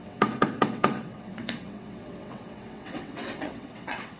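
Spatula knocked four times in quick succession on the rim of a stainless steel pan, each knock ringing briefly, followed by one more knock; softer clattering and handling noises come later.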